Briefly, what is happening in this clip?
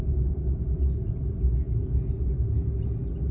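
Car cabin noise while driving: a steady low rumble of tyres and engine on a rough, patched asphalt road.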